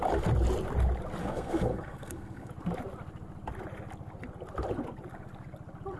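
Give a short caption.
Sea water sloshing and slapping against a small wooden outrigger boat, with a few sharp knocks on the hull and wind on the microphone.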